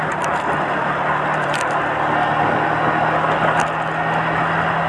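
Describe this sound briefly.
Yamaha Vixion's single-cylinder four-stroke engine running steadily while the motorcycle cruises, heard from the rider's position along with a steady rush of wind and road noise.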